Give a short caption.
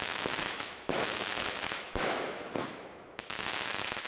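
Weco The New Beastmaster firework cake firing shot after shot.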